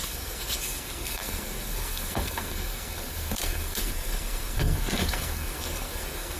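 A kitten's paws tapping and bumping against a glass window pane: a few light sharp taps about three and a half seconds in, then a louder knocking bump a second later.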